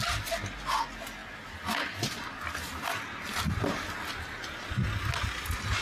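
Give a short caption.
Irregular knocks and clicks with cloth rustling as a man pulls off a vest and handles a scooter's plastic top box, a few of the knocks dull and low.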